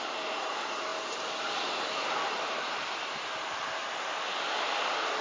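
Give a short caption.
Twin-engine jet airliner on final approach: a steady, even jet-engine roar with faint steady whining tones.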